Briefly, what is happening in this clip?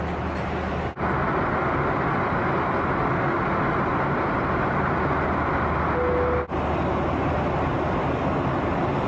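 Steady cabin noise of a Boeing 737-800 at cruise: a broad rush of air with an engine hum.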